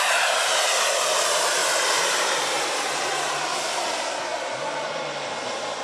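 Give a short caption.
Twin model turbine jet engines of a 1/16-scale Airbus A330-300 RC airliner at takeoff power.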